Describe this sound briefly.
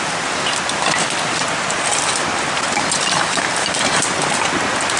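Wood campfire crackling, with irregular sharp snaps and pops over a steady hiss.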